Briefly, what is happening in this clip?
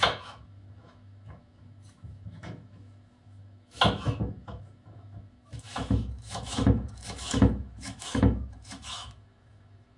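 Kitchen knife slicing shallots and red bell pepper on a wooden cutting board.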